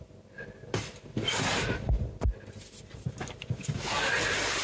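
A British Shorthair cat's faint, breathy grumbling growl with a feather toy in its mouth, strongest near the end, with two soft low thumps a little past one and a half seconds in.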